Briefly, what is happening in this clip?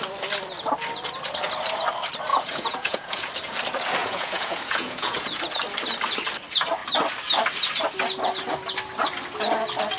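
Chickens clucking, with many short, falling high-pitched cheeps, over black pigs feeding at a trough with scattered clicks and knocks.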